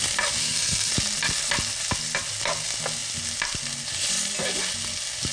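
Chopped vegetables, garlic and chili frying in hot coconut oil in a frying pan: a steady sizzle, with a utensil stirring and scraping in the pan and a dozen or so sharp clicks against it.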